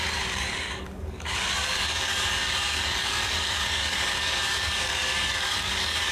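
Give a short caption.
Battery-powered toy drill whirring.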